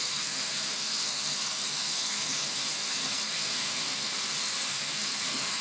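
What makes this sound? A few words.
coolant spray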